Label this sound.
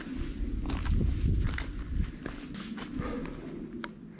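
footsteps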